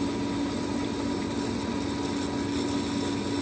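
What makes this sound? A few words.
band saw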